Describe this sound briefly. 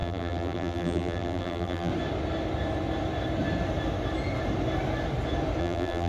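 Class 66 diesel-electric locomotive's two-stroke V12 engine running as it hauls a train of tank wagons past, a steady hum that grows louder as the locomotive draws level.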